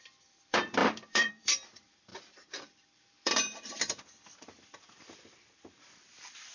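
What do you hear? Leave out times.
Enamelware kettle lid clinking against the enamel-coated steel kettle as it is handled and set back on the rim.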